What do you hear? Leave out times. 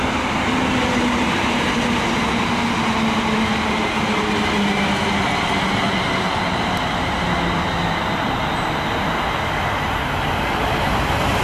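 Electric trains.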